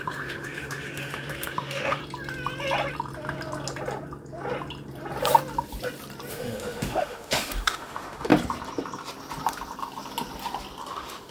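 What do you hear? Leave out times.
Coffee maker brewing.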